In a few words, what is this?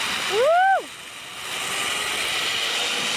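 zipline trolley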